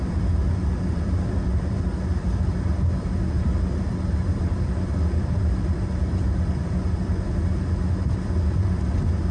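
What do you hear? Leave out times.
Cabin noise of an Embraer ERJ-145 taxiing: a steady low rumble with the tail-mounted Rolls-Royce AE 3007 turbofans running at low power and a faint steady whine above it.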